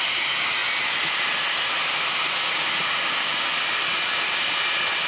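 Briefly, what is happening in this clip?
Sound-equipped HO scale model diesel locomotives, a CP ES44AC and a Conrail SD60I, running under power with their onboard speakers playing steady diesel engine sound and the wheels rolling on the track. The sound is thin and weighted to the high end, as small speakers make it.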